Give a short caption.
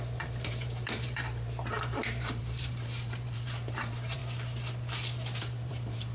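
Hand tools clicking and clinking against metal in irregular runs, with a few quick clusters of clicks, as the front drive shaft bolts on a 2016 Chevy Suburban are worked loose.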